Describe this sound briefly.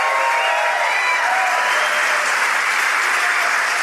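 Audience applauding steadily after a speaker is introduced.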